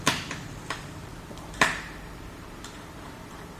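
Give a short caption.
Irregular sharp clicks and taps of a small screwdriver and plastic laptop casing being handled while a laptop is taken apart, about seven in all.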